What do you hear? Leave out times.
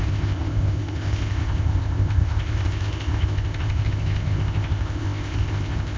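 Boat engine running steadily at low trolling speed, a constant low hum with a steady hiss of the wake over it.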